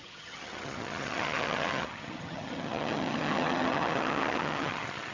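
Sea waves washing onto a beach in two swells: the first builds and cuts off suddenly about one and a half seconds in, the second builds to a peak near the middle and fades. Wind rumbles on the microphone throughout.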